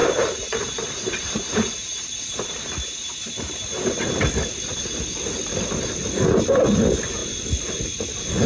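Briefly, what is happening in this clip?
Steady, high-pitched insect calling, with irregular rustling and knocks as a backpack and a plastic bag are handled and packed.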